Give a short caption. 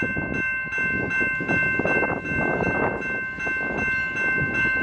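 Railway crossing warning bell ringing steadily with an even beat.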